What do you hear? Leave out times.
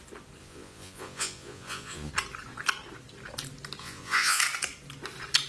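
A person chewing and biting soft snail meat, with many short mouth clicks and smacks and fingers sucked in between.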